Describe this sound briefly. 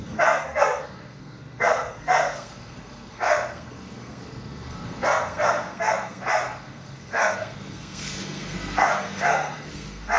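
Golden retriever puppy barking in short, sharp barks in groups of one to four, about two dozen in all.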